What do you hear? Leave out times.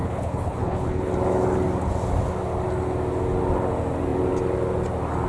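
Boeing 747-400 jet engines running at low taxi power.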